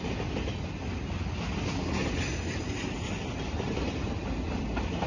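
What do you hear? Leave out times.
Freight train of boxcars and tank cars rolling past at close range: a loud, steady rumble with the wheels clacking over the rail joints.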